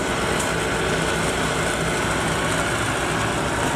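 Kubota DC93 rice combine harvester's diesel engine running steadily while the machine creeps forward on its rubber crawler tracks through mud.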